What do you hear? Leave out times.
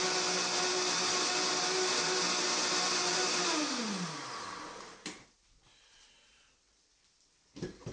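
High-powered countertop blender pureeing cooked cauliflower with cream and butter. After a short first burst.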